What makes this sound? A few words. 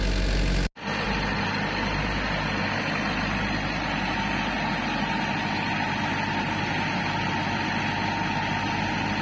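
tractor engine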